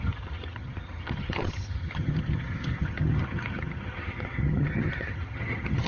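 Gusty wind buffeting the microphone in an irregular low rumble, with two sharp knocks about one and a half seconds in, the second the loudest.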